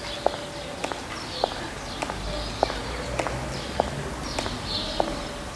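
Footsteps on a stone-paved path at an even walking pace, about one step every half second or so, with small birds chirping faintly.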